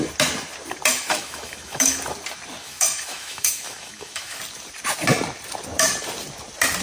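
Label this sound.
chopping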